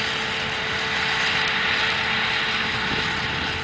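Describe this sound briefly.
Claas Lexion combine harvester at work in wheat: the steady mechanical din of the engine and threshing machinery, with a constant hum running through it. The loudness swells and eases slightly as the machine moves along the crop.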